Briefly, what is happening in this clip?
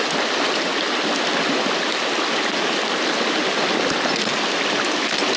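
Shallow creek water rushing steadily over rocks.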